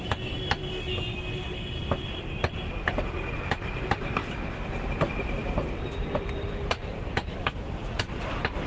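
Heavy meat cleaver chopping goat meat on a wooden log chopping block: sharp, irregular knocks, about one or two a second, over steady background noise.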